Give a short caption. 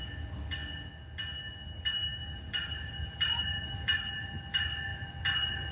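NJ Transit push-pull commuter train pulling into the station.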